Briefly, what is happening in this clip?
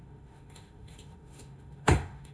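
Tarot card decks handled on a cloth-covered table: faint rustles and small taps.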